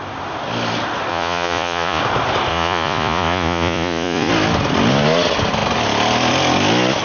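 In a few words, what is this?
dirt bike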